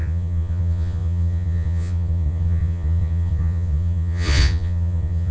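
Steady low hum, with a short breath noise about four and a half seconds in and a small sound just after the start.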